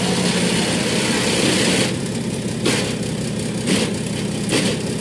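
Recovery truck's engine running steadily as it tows a tram by a chain, with a few sharp clanks about two and a half, three and a half and four and a half seconds in.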